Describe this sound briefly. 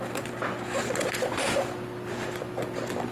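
An adult guinea pig and a newborn pup chewing lettuce leaves.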